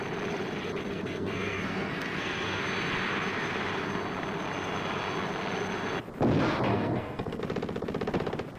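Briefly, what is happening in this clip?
Combat sounds of a live-fire infantry exercise: sustained rattling rifle and machine-gun fire. It is broken by four heavy blasts.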